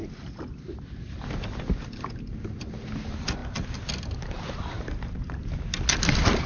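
Wind rumbling on the microphone and water lapping at a bass boat's hull, with scattered small splashes and knocks as a hooked bass is brought to the landing net. A louder burst of splashing and rattling comes near the end, as the fish reaches the net.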